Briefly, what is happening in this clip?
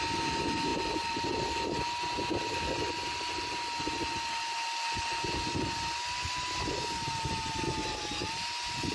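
Power drill spinning a SootEater rotary chimney-sweep rod down the flue.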